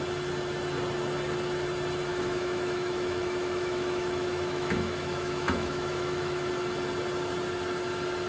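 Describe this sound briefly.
Metal lathe spindle starting up and running with a steady hum.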